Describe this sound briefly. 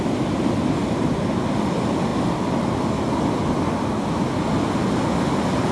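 Sea surf breaking and washing up a sand-and-shell beach among rocks: a steady, loud rush of waves with wind.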